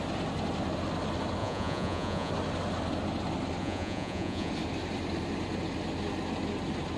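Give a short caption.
Mung bean thresher running steadily under load, its drum, belts and blower fan making a constant low hum and rush as crop is fed in.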